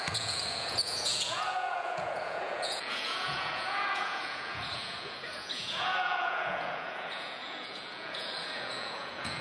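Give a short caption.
A basketball bouncing on a hardwood gym floor during play, in a series of short thuds, with players and onlookers shouting and chattering in a large gym hall. The voices rise in short bursts a few times.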